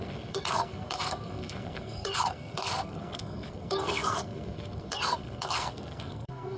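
A flat metal spatula scraping and clinking against a metal kadai while stirring a thick, nearly dry curry of banana stem, potato and chana dal. It comes in about four bouts of short scrapes and clinks, mixing in the ghee and garam masala just stirred in at the end of cooking.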